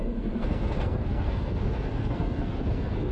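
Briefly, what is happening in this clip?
Passenger train coach running at about 100 km/h, heard from on board: a steady loud rumble of wheels on rail, with faint rapid clicks of the rail joints.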